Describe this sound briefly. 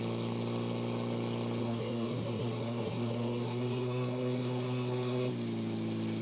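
Portable fire pump engine running at high revs, a steady drone while it drives water through the attack hoses to the nozzles.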